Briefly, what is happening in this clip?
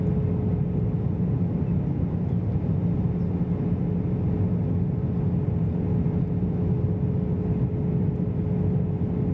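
Cabin noise of an Airbus jet airliner in flight, heard from a window seat by the wing: a steady, deep rush of jet engines and airflow.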